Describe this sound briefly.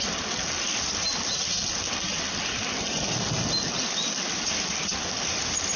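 A flock of common starlings bathing in shallow water: a steady patter of small splashes and wing-flutters, with a few short bird chirps over it.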